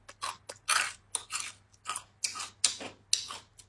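Crunchy chewing of a crispy fried rice cracker (guoba): a steady run of short crunches, about two or three a second.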